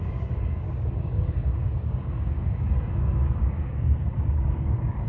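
Diesel locomotives of a BNSF freight train heard from afar: a steady low rumble with a faint, even whine above it.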